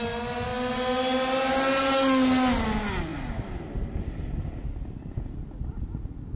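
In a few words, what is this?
RC car engine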